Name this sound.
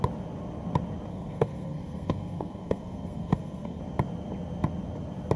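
soccer ball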